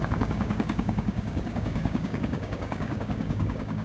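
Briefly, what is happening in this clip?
Bell UH-1H Super Huey firefighting helicopter hovering low to dip its water bucket, its two-blade rotor beating steadily and loudly.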